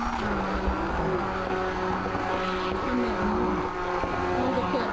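Handheld stick blender running in a glass bowl of pancake batter, blending out the lumps. Its steady motor whine dips in pitch and recovers a few times as the blade head is lifted and lowered through the batter.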